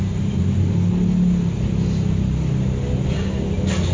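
A loud, steady low rumble, and near the end a brief rustle as cloth brushes against the microphone.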